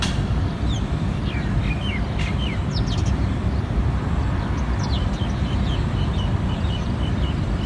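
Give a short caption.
Small birds chirping in short, high calls, some in quick runs of repeated notes, over a steady low rumble.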